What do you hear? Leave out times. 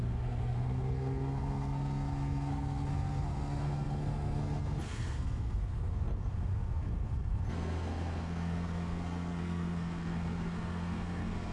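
12-valve Cummins 5.9 diesel in a Ford F250 pulling hard under acceleration. The engine note climbs and falls back several times as the truck goes through the gears.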